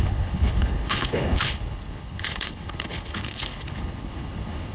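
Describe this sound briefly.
Dry sticks and branches cracking and snapping as they are handled and stepped on.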